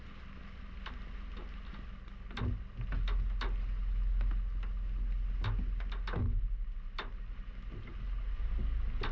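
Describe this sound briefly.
Water drops ticking irregularly on a roof-mounted action camera over a car idling at a standstill in the rain.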